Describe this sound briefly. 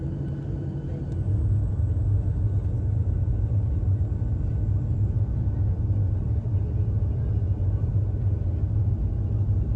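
Inside the cabin of a Boeing 737-700, the CFM56-7B engines and the wheels rumble deep and steady on the takeoff roll.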